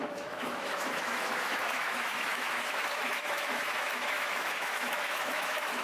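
Large stadium crowd applauding, swelling about half a second in and then holding steady.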